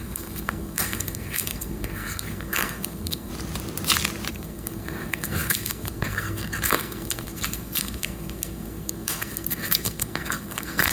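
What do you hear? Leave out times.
Soft modelling clay being dug and pulled by hand out of a segmented plastic container, making irregular clicks, crackles and short tearing sounds as the clay peels away and the plastic tray is handled.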